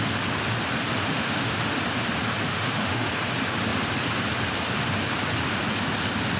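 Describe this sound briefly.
Steady rushing of fast-flowing stream water.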